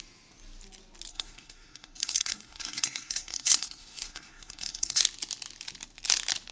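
Foil wrapper of a Yu-Gi-Oh booster pack being torn open and crinkled by hand. The wrapper makes a run of short crinkling rustles that get louder and denser in the second half.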